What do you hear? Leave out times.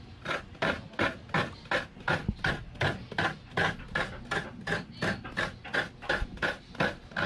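Coconut meat being grated by hand on a bench-mounted coconut grater (kudkuran) into a metal basin.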